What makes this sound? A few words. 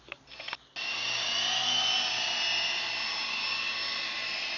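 RC helicopter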